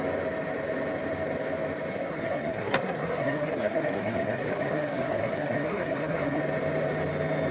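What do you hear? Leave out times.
Steady electrical hum and fan whir from test-bench equipment running while an amplifier is driven hard into a dummy load.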